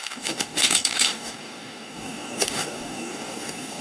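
The knurled end cap on an SMK QB78DL air rifle's tube being turned and unscrewed by hand: a cluster of small clicks and scrapes about a second in, then one more click a little later.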